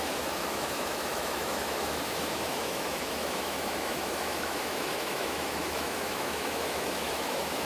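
River water flowing, a steady, even rush with no breaks.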